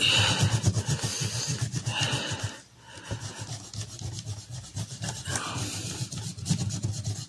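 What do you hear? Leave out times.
Coloured pencil rubbing back and forth on paper in quick shading strokes.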